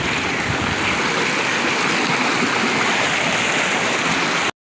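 Shallow mountain stream running over rocks along a grassy bank: a steady, even rush of water that cuts off abruptly about four and a half seconds in.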